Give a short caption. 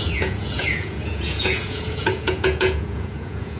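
A steel spoon clinking and scraping against a steel bowl while dry roasted oats are spooned out.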